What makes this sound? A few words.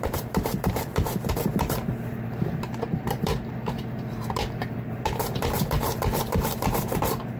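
mandoline slicer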